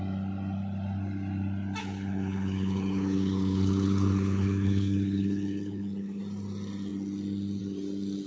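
An old, fully loaded diesel truck's engine labouring uphill at steady revs, getting louder as it passes close about three and a half seconds in and then easing as it pulls away.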